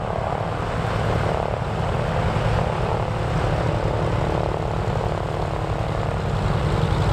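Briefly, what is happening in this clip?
Twin radial engines of a Douglas DC-3 Dakota running steadily as it taxis, a deep continuous propeller-engine sound.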